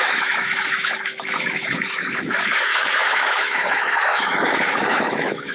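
Fish crowded into a hauled-up cage net, thrashing and splashing in shallow water.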